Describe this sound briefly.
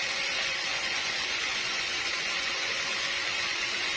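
Sawmill saw running steadily through a large teak log, an even, unchanging hiss of blade cutting wood.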